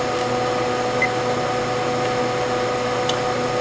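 Steady machine hum with two steady tones, from a 1500-watt switching power supply running under a heavy resistive load of about 24 amps.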